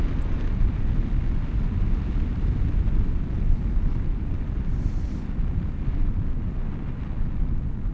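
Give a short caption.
Airflow buffeting the camera microphone in flight under a paraglider: a steady low wind rumble.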